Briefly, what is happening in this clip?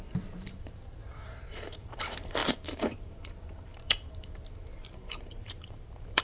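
Close-up mouth sounds of eating a gulai tilapia head by hand: wet chewing, sucking meat off the fish bones and fingers, and lip smacks, with several sharp clicks.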